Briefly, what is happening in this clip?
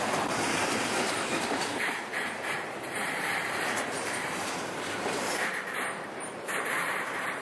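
Intermodal freight train's flatcars, loaded with truck trailers and containers, rolling past close by: a steady, loud noise of steel wheels running on the rails, with no locomotive in this stretch.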